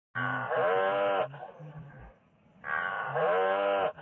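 A cow mooing twice: two long, loud calls, the first starting just after the beginning and the second about three seconds in.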